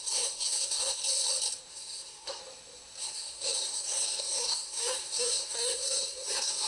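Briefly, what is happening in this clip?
Radio-control servos in a foam park-jet model whirring in short, quick bursts as they swing the ailerons and elevators during a control check.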